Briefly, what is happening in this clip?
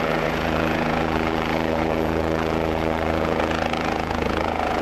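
Bell 427 twin-turboshaft helicopter running at close range, its rotor beating and turbines running steadily as it hovers at the helipad.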